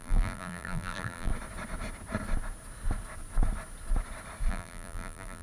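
Footsteps crunching on gravel at a walking pace, an uneven thud every half second or so, with a person's heavy breathing.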